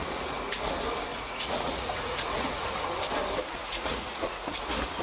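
Water splashed by hand from a bowl onto the hot clay walls of a tandoor oven, hissing and crackling as it turns to steam, with many short crackles over a steady low rumble.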